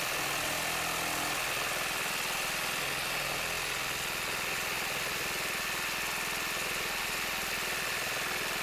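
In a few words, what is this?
reciprocating saw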